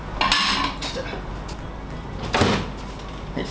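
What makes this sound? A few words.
microwave oven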